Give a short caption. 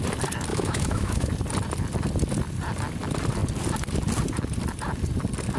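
Bike rattling down a bumpy dirt trail, heard through a handlebar-mounted camera: a constant clatter of sharp knocks from the bike and the camera mount over a low rumble of tyres on the ground.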